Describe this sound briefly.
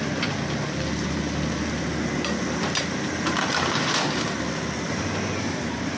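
Diesel engine of a Halla 130 wheel excavator running steadily as it digs and loads concrete rubble. Scattered clanks and knocks from the bucket and broken concrete cut through.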